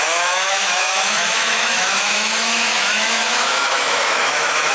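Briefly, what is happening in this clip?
Several quarter-scale RC sprint cars' small two-stroke gas engines running flat out together, a steady high buzz whose pitch keeps rising and falling as the cars rev, lift and go past.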